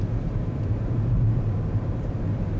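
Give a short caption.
Steady low rumble of a moving vehicle, with a few faint ticks.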